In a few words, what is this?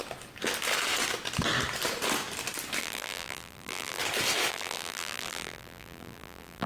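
plastic packaging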